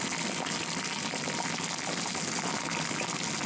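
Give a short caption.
Steady sizzling and crackling of food frying in a pan, with many small pops scattered through it.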